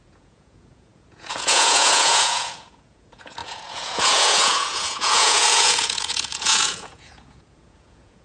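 Small plastic beads pouring out of a plastic pencil case into a glass tray, rattling as they land: a short pour about one and a half seconds in, then a longer one of about four seconds.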